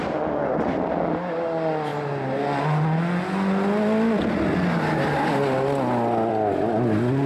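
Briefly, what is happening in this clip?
Rally cars at full throttle on a tarmac stage, one after another: each engine's note climbs steeply and drops back at every gear change, with a few sharp cracks between shifts.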